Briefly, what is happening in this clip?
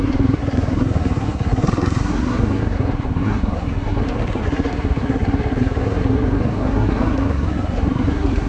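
Single-cylinder four-stroke KTM 450 enduro dirt bike engine running at trail speed, the throttle easing off and picking up again now and then.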